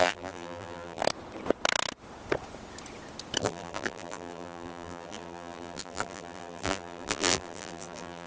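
Scattered sharp knocks and clicks of hand tools working a nail in an old oak chair spindle. There are a few loud strikes near the start and about one and a half seconds in, then lighter ticks, and a couple more knocks near the end.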